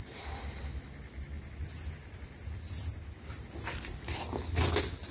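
A high-pitched insect trill, steady and finely pulsing without a break. A few short scuffs of footsteps come in near the end.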